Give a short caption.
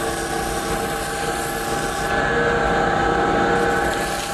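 220-grit sandpaper held by hand against a bocote pendant spinning on a wood lathe, a steady rubbing hiss over the constant hum of the lathe's motor. The hiss drops out briefly a few times while the motor runs on.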